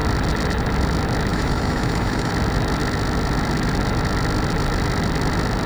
most of the laptops in the office have a serious millage on their parts and processed a lot of data. cooling fans are worn out and rattle terribly.
Poznań, Poland